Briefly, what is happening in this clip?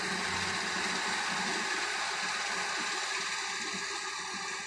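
Tracked rice combine harvester's engine running steadily under load as the machine cuts its way through the paddy.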